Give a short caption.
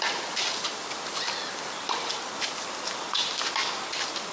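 Tennis rally at a distance: sharp pops of racket strings striking the ball and the ball bouncing on the court, with lighter scuffs and clicks of footsteps between.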